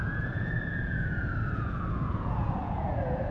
Athens - Ambulance passing through Omonia square